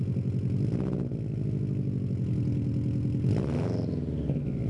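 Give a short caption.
2002 Subaru WRX's turbocharged 2.0-litre flat-four starting through a 3-inch Invidia turbo-back exhaust with downpipe.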